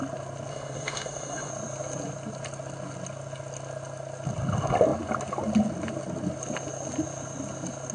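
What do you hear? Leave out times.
Underwater sound.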